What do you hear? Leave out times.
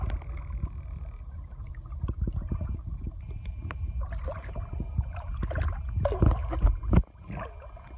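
Water sloshing and gurgling around a phone held at the water's surface, with a low rumble and several sharp knocks.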